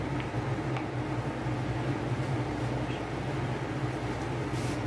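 Steady low machine-like hum over a noisy hiss, with a few faint clicks and ticks.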